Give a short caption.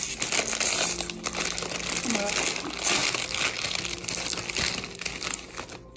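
Crinkly plastic snack bag rustling and crackling as it is handled close to the microphone.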